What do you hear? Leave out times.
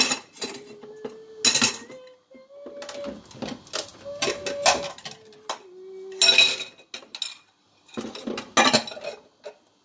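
Pots, pans and utensils clattering and clinking in a string of sharp knocks while someone hums a tune.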